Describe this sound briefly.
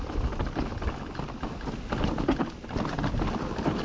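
Enduro mountain bike ridden down a rough trail: tyres rolling over dirt, rocks and roots, with a constant rattle and knocking of chain, suspension and frame.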